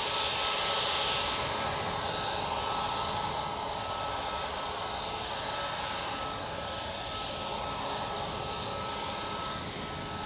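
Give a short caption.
Boeing 737 MAX 8's CFM LEAP-1B turbofan engines at taxi power: a steady jet whine over a rushing hiss that swells and eases a few times as the airliner taxis and turns.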